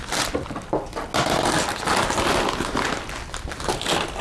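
Crinkling and rustling of plastic with irregular light knocks, as plastic items are handled and set down on a desk.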